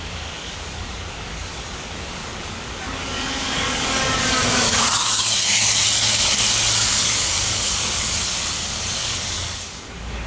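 An intercity coach approaching and passing close at highway speed: engine and tyre noise build over a few seconds to a rush of air about five seconds in, then fade as it goes away, the engine note dropping in pitch after it passes.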